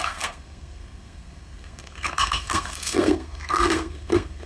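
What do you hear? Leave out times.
Close-up biting, crunching and chewing of hard coloured ice, with sharp cracks as pieces snap off.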